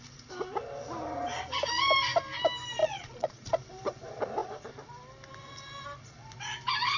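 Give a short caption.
Backyard chickens clucking.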